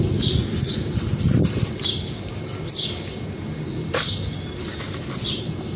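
Gloved hand scooping chunky potting chips into a plastic pot, a crunchy rustling with a louder scrape about one and a half seconds in. A bird repeats short high chirps about once a second.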